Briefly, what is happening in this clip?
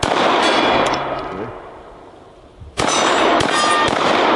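9mm full-auto Glock 17 firing at a distant steel gong.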